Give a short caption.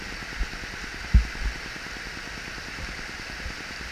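Small woodland waterfall running over rocks: a steady rush of water. Several low thumps break in over it.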